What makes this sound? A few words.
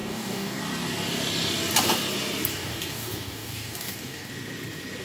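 vehicle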